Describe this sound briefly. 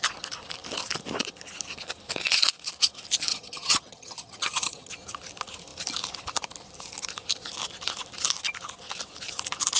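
A corgi crunching and chewing a dry, crumbly treat off a plate, close to the microphone.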